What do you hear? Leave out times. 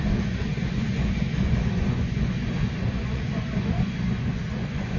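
Freight train's autorack cars rolling past a grade crossing: a steady low rumble, heard from inside a stopped car.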